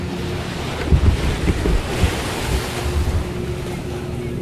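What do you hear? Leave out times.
Atlantic surf on a sand-and-pebble beach.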